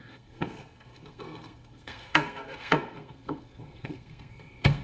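Pliers and fingers working push-on wire connectors off their terminals inside a welder's sheet-metal case. A few sharp clicks and knocks come with soft handling rubs between them, and the loudest click is about four and a half seconds in.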